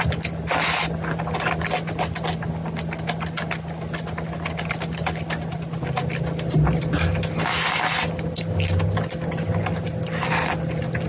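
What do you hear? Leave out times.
Close-miked eating: a person chewing.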